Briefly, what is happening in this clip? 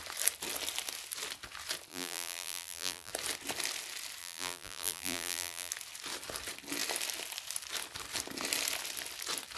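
Clear slime mixed with iridescent glitter pieces being squeezed, folded and stretched by hand, giving a continuous crinkly crackle of fine pops and squelches.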